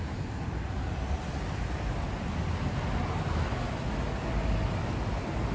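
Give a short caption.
Steady road traffic noise from cars on a multi-lane city street, a continuous low hum with no distinct events.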